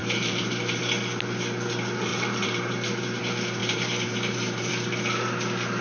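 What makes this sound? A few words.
aquarium pump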